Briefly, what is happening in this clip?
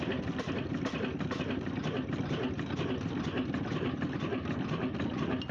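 Old Ruston Hornsby stationary diesel engine running at slow speed.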